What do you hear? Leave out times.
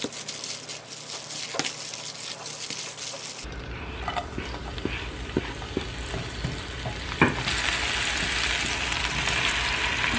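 Sliced mushrooms stir-frying in a nonstick frying pan: a steady sizzle, with a few sharp knocks of the spatula against the pan.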